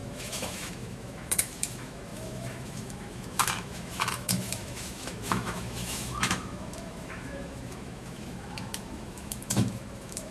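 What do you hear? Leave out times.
Dried uda pods (grains of Selim) being snapped into pieces by hand: a few short, crisp snaps and crackles, irregularly spaced.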